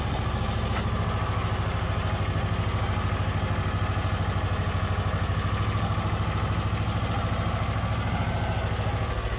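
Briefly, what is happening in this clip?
Engine of a small vintage tractor running steadily at a constant speed while the tractor sits bogged in deep mud.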